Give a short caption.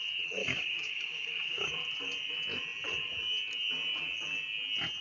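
Pigs, a sow and her piglets, grunting and squealing, with scattered knocks, over a steady high-pitched drone.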